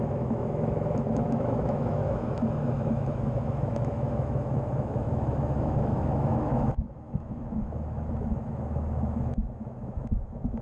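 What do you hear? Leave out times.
Honda Dash 125's two-stroke engine running while the bike is ridden on a rain-soaked road, with wind and wet road noise.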